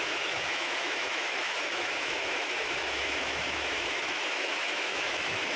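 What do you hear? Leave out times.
Heavy rain falling steadily, a dense even hiss of drops on the ground, puddles and nearby roofs.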